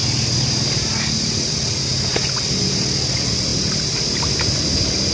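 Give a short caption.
Scissors snipping at fine netting, a few small sharp clicks, over a steady high-pitched insect drone and a low hum.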